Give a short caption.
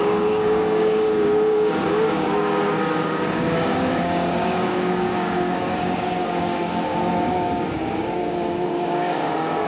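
Several 600cc micro sprint car engines running together on a dirt oval, a loud steady drone whose overlapping pitches drift up and down as the cars circle.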